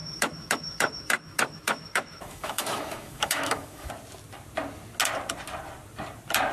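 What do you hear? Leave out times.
A hammer driving a nail into pallet wood.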